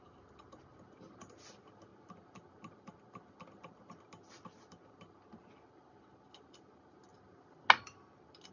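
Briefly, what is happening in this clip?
Small metal parts of an old brass-and-steel blow torch clicking, tapping and scraping as they are handled and fitted together.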